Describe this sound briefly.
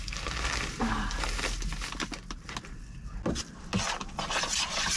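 A utensil stirring mücver batter (grated zucchini mix) in a bowl, scraping and clicking against the bowl in quick strokes.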